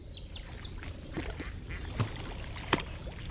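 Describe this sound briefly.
Waterbirds calling, with duck quacks among them, and small birds chirping over a steady outdoor background. Scattered sharp clicks and knocks come through.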